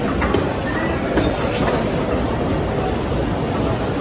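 Large airport terminal hall ambience: a steady wash of background noise from the hall, with a few scattered sharp clicks of footsteps on the hard floor.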